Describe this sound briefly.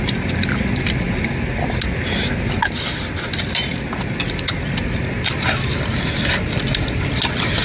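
Metal spoons clinking and scraping against metal soup bowls in scattered short clicks, over a steady low rumble.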